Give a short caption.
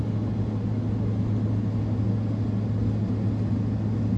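A steady low machine hum at a constant level, with no bird calls standing out.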